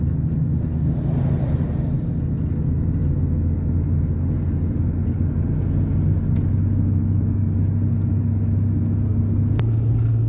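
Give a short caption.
Steady low drone of a car driving at highway speed, heard from inside the cabin: engine hum and tyre and road noise.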